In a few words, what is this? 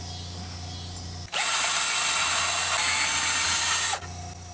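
cordless drill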